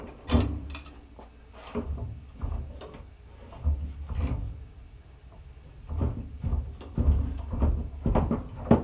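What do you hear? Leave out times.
Pipe wrench clanking and scraping on a threaded heating pipe as a fitting is unscrewed, with irregular metal knocks and rattles. The pipe is being disconnected so it can be capped off.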